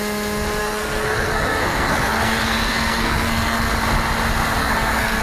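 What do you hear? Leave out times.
The motor and propeller of a small radio-controlled aircraft, heard from its onboard camera as a steady buzz with a rushing hiss.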